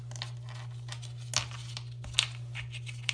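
Gloved hands fumbling with snap-together plastic ball-mould halves on a paper towel: soft rustling and crinkling with a few light plastic clicks, over a steady low hum.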